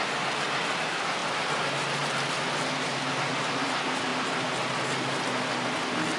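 Lionel model trains running on a three-rail O-gauge layout: a steady rolling whirr of wheels on track, with a faint motor hum.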